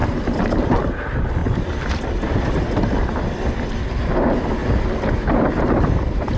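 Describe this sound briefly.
Wind rushing over the microphone of a camera riding on a mountain bike, with the knobby tyres rumbling over a dry dirt singletrack and the bike rattling over bumps and roots throughout.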